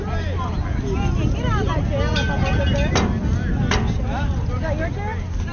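Indistinct voices of people at a ball field, with no words made out, over a steady low rumble. A little past halfway come two sharp knocks, under a second apart.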